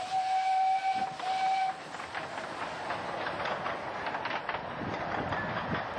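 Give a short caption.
Miniature steam locomotive pulling away with its train: steam hissing from the open cylinder drain cocks and the exhaust chuffing.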